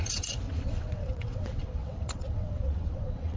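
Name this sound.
metal clinking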